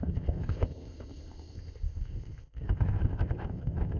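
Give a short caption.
Scuba diving sounds underwater.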